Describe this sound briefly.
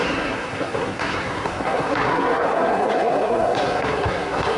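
Badminton rackets striking a shuttlecock in a doubles rally.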